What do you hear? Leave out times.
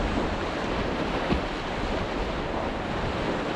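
Rushing, splashing water of a shallow river rapid around a whitewater kayak, with paddle strokes in the water.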